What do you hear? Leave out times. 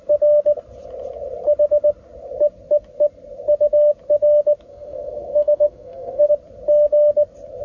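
Morse code (CW) tone of about 600 Hz from an Icom IC-705 transceiver.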